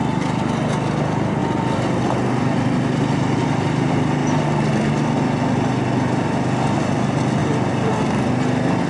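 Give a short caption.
John Deere 140 riding lawn mower's single-cylinder engine running steadily while the tractor is driven.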